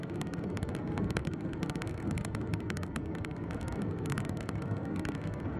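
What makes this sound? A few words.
shout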